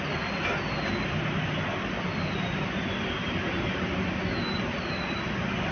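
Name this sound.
traffic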